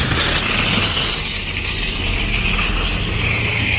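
Wire-frame metal trolley rattling steadily as it is pushed over asphalt.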